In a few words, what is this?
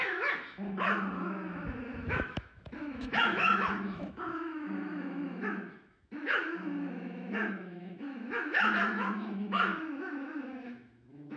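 dog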